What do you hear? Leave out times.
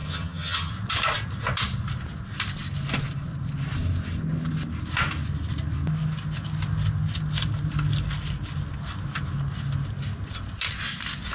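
Irregular metallic clicks and short scrapes of a socket wrench and gloved hands working at the speedometer cable fitting on a Nissan D21 pickup's transmission.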